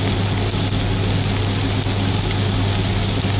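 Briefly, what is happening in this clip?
Apple fritters frying in vegetable oil in a pan on moderate heat: a steady sizzling hiss over a low hum.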